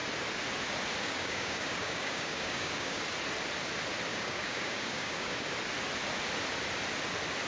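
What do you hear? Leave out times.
Steady rushing of a flood-swollen stream.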